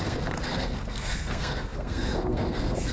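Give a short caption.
Wind rushing over the microphone of a mountain bike ride camera, over the rolling noise of knobby tyres on a dirt singletrack. The bike's chain and frame rattle and clatter over bumps throughout.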